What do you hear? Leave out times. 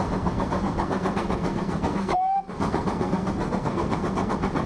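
Steam locomotive running along the line, heard from a camera on its boiler: a loud, steady rush of running noise and wind on the microphone.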